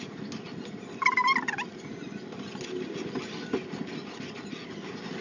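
Kitchen sounds at a cooking pot: a few light clicks and one short, high, wavering squeak about a second in, which is the loudest sound.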